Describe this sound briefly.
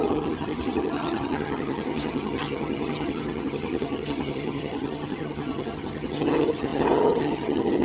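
Kawasaki Ninja 250 parallel-twin running through an aftermarket racing exhaust, idling and being blipped.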